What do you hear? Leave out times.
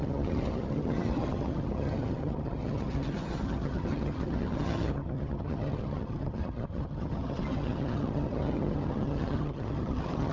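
Double-stack intermodal container well cars of a freight train passing at speed close by: a steady loud rumble of steel wheels on the rails, with many quick clicks as the wheels run over the rail joints.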